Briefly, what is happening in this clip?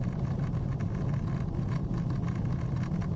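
Steady cabin noise of a Boeing 777-300ER climbing: a low, even drone from its GE90-115B engines and the air rushing past the fuselage, unchanging throughout.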